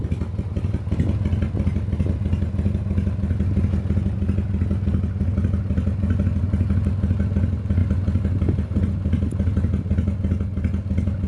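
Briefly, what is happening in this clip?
1995 Harley-Davidson Dyna Wide Glide's 1340 cc Evolution V-twin running steadily.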